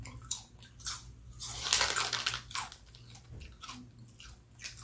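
Person biting and chewing Fritos corn chips, a run of short crisp crunches, with a louder, denser crackle lasting about a second midway through.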